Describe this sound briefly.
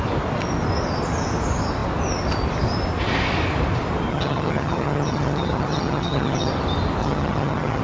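Outdoor park ambience.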